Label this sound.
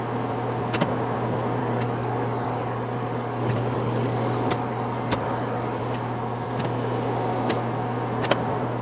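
lathe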